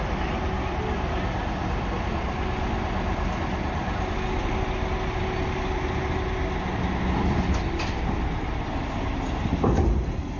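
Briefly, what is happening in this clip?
Heavy diesel truck engine running steadily.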